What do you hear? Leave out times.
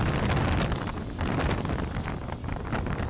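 Motorcycle engine accelerating.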